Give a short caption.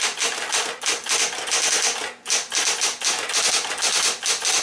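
Smith-Corona Coronet Electric 12 electric typewriter typing at a fast, steady pace, rapid key strikes with a few short pauses, over the steady hum of its motor.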